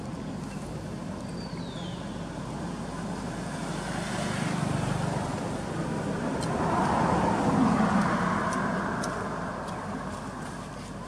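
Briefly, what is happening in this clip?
Road traffic running steadily.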